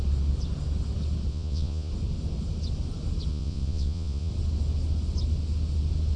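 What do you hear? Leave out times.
Wind rumbling on the microphone.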